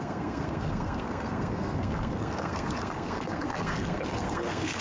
Ploumanach, Port, France - Waves carryings a bunch of Sea Shells
Dans un coin du port, des petites vagues ont ramassés des coquillages.
Waves carryings a bunch of Sea Shells in an enclosure of the port.
/Oktava mk012 ORTF & SD mixpre & Zoom h4n